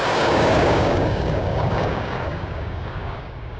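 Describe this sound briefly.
F-16 fighter jet engine noise during flybys.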